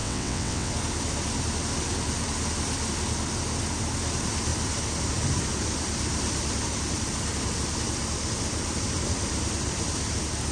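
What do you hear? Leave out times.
Tractor-powered threshing machine running steadily under load while threshing dry chickpea plants: a constant loud drone of the engine together with the whirring of the thresher's drum and fan.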